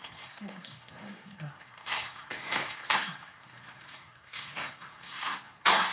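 Plastic packaging crinkling and rustling as an electric coolant pump and its bracket are unwrapped by hand, with a sharp snap near the end.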